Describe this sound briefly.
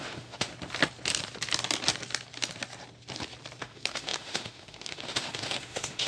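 Wrapping paper crinkling and rustling as a present is wrapped by hand, almost continuously with a few brief pauses.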